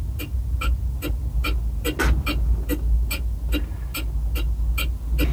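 A clock ticking faintly and steadily, about two and a half ticks a second. One louder knock comes about two seconds in.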